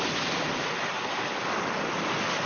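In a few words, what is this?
waves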